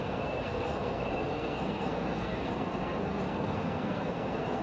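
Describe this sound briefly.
Nanchang Metro Line 2 train running through a tunnel, heard from inside the car: a loud, steady rumble of wheels and running noise, with a thin high whine that drifts slowly lower in pitch.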